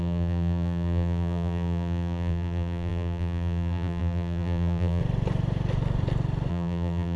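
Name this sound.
motorbike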